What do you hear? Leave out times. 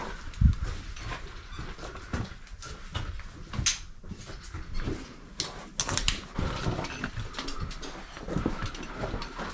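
Caving hardware clicking and clinking as carabiners are handled at a harness.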